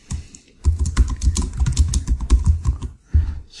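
Typing on a computer keyboard: a quick run of key clicks starting about a second in and stopping shortly before the end, as a short title is typed.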